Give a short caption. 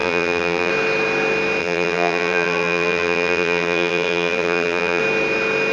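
Room tone: a steady hum made of a few unchanging tones over a faint hiss, with nothing else happening.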